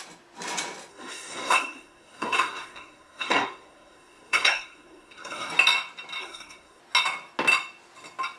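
Dog food bowls clanking and clinking against each other and the tile floor as a baby handles them: a dozen or so irregular knocks, each with a brief ring, the loudest near the end.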